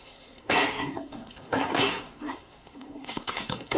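A deck of oracle cards being shuffled by hand: short sharp slaps and riffles of the cards about a second in, at two seconds, and a quick run of them near the end, when a card jumps out of the deck.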